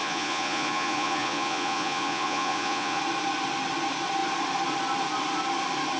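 Electric motor drive of a homemade working orrery running steadily, a continuous hum with a few steady tones over a hiss.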